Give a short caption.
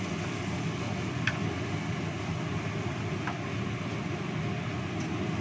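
Steady hiss of fish simmering in coconut-milk sauce in a wok over a gas burner, with a few light knocks of a wooden spatula against the wok as it is stirred.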